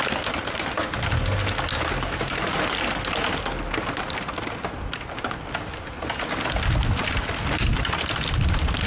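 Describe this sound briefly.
Heavy rain pouring, with dense spatters and drips. Low rumbles swell and fade a few times.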